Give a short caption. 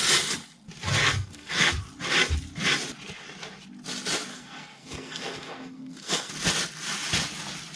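Gloved hands scraping and sweeping straw-like mouse-nest debris and loose soil off a dirt crawlspace floor: a series of separate rough scraping strokes.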